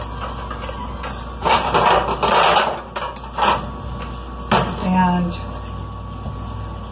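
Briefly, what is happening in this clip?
Scattered clicks and light knocks of kitchen items being handled on a countertop as hand-mixer beaters are lifted from a bowl of frosting.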